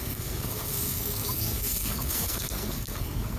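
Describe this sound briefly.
Domestic fowl clucking faintly in the background in short, repeated calls.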